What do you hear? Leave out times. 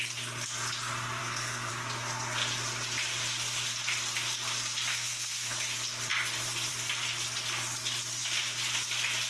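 Shower running: water spraying from a showerhead in a steady hiss, with a low steady hum underneath.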